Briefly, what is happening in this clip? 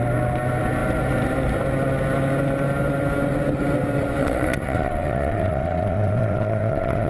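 Formula 1 tunnel boat's outboard racing engine running flat out, heard on board, over rushing wind and water noise.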